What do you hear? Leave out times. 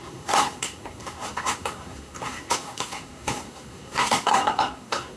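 Hard plastic clicks and knocks from a Roomba 600-series dust bin as its filter is pressed back into place and the bin is fitted and closed, in short irregular bursts.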